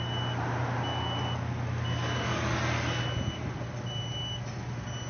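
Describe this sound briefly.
Electric sliding gate in motion.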